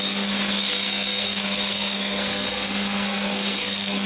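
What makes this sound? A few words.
table saw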